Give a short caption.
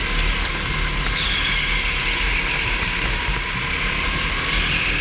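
Onboard sound of racing kart engines at race pace, the pitch repeatedly rising as the kart accelerates and falling as it lifts for the corners, over a heavy low rumble.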